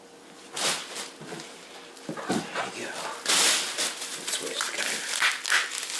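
Handling sounds of unboxing: rustling of plastic packing material with scattered knocks, building after a quiet first second, and a few sharp clicks near the end.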